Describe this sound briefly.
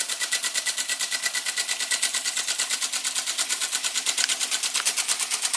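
Weeden No. 14 toy steam engine running steadily at speed, making a rapid, even ticking clatter.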